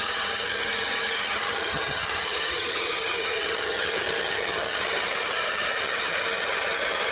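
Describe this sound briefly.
Hand-held hair dryer blowing steadily.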